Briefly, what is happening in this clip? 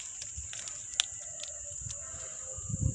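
Insects chirring steadily at a high pitch.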